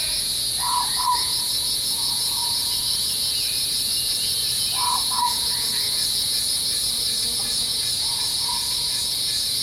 華龍巷, 魚池鄉 Nantou County - Insect and Bird sounds
Insect sounds, Cicada sounds, Bird sounds
Zoom H2n MS+XY
Nantou County, Yuchi Township, 華龍巷43號, 8 June 2016, ~07:00